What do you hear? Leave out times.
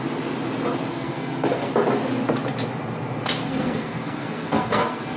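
Ninja dual-basket air fryer's fan running steadily in its cool-down mode after preheating, with scattered sharp clinks and knocks as the metal basket drawers and cake tins are handled.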